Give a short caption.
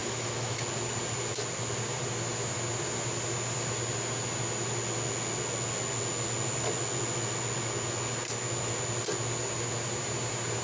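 CNC mill spindle running steadily with a tapping head, roll-tapping M5 threads: a steady hum with a high whine, broken by occasional short sharp clicks.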